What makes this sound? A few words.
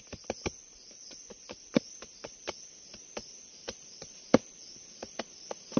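machete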